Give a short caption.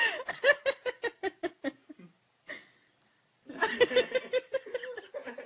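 A person laughing hard in three bouts, each a quick run of ha-ha pulses falling in pitch.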